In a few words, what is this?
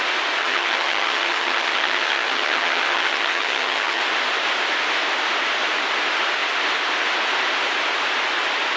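noise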